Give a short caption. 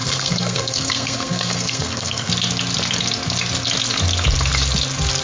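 Breadcrumb-coated prawns deep-frying in hot oil in a kadai: a steady, dense crackle and sizzle of bubbling oil.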